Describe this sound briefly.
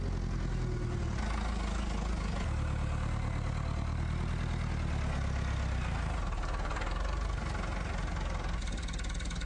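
Massey Ferguson 165 tractor engine running.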